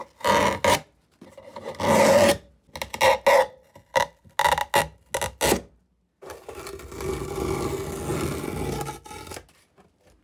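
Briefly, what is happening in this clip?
Old cloth covering being peeled and torn off a wooden suitcase shell, the fabric rubbing and scraping against the wood in irregular bursts.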